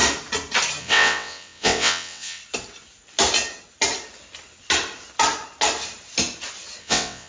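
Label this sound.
knocking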